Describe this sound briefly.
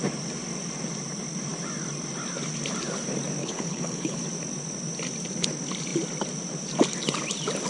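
Steady high-pitched insect trilling, with a few short rustling bursts and scattered clicks from handling a spinning rod and cranking its reel.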